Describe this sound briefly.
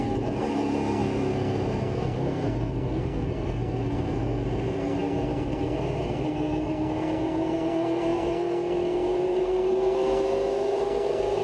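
V8 road-racing car's engine at racing speed, heard from inside the cockpit, its pitch rising and falling repeatedly as the car accelerates and slows through the corners.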